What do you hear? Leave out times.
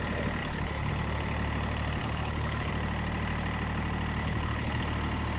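Compact tractor's diesel engine idling steadily.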